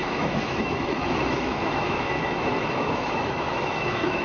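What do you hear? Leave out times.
Running noise inside a moving passenger coach, a 2016 INKA executive car: a steady rumble of the wheels on the rails, with scattered clicks from the track.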